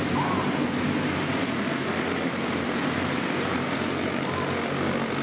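A pack of racing go-karts' small engines buzzing together in a steady, continuous drone as they lap the track.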